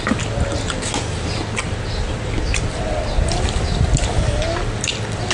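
Close chewing and biting on soy-sauce-braised chicken feet, with sharp wet mouth clicks and smacks scattered through. A faint wavering tone comes in about halfway.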